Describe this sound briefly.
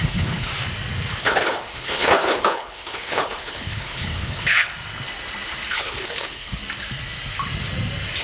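Spring rolls deep-frying in hot ghee in an iron karahi: a continuous sizzling hiss of bubbling oil. Several louder bursts come as the rolls are stirred and lifted out with a perforated steel skimmer.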